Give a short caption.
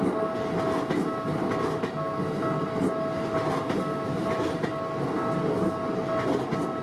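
Electric commuter train running over the tracks at the crossing: a steady rumble of wheels on rail.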